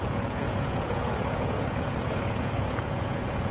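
Steady low rumble of a fire engine's diesel idling at the scene, with a faint steady hum over it and street traffic noise.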